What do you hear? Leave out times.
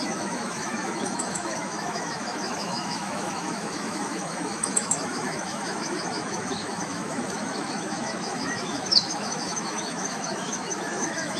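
A steady, high pulsing trill of crickets, over which a meadow bunting gives a handful of short, sharp call notes, singly or two or three in quick succession.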